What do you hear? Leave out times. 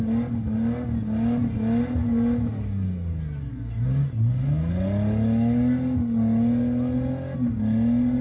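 Jeep engine revved hard and held high, wavering up and down, as it churns through deep mud.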